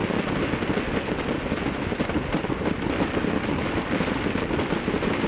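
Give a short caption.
Fireworks display: many fireworks launching and bursting at once, a dense, continuous crackle of overlapping pops and bangs with no let-up.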